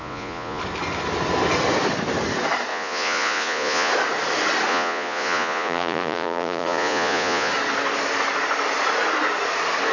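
GE P40 diesel locomotive and its passenger coaches passing close at speed: a rumble as the locomotive comes by, then a loud rush of wheel and rail noise with wheels clacking over the rail joints as the coaches go past. A train horn starts sounding near the end.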